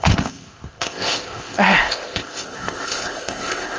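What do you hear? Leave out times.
A volley of shotgun blasts from several hunters firing on a flock of ducks.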